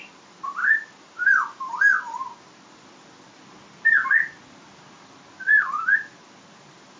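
Congo African grey parrot whistling her newly learnt whistle: short phrases of quick up-and-down glides, in three bursts with pauses between them.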